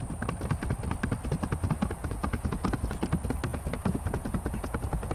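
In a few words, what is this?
horse hooves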